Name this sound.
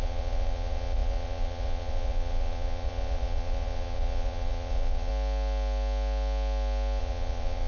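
electrical hum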